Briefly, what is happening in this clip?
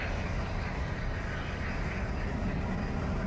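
Boeing 777's twin GE90 turbofan engines at takeoff power, a heavy low rumble that slowly fades as the airliner lifts off and climbs away.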